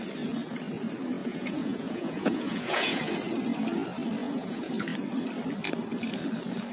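Steady insect drone, high-pitched, over a low hum, with a few faint clicks and one brief, louder rushing noise about two and a half seconds in.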